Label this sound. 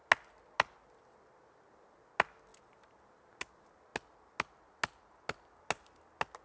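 hatchet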